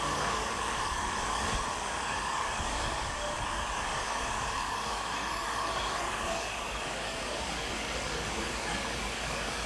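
Handheld electric heat gun running steadily, its fan blowing hot air in an even, continuous hiss.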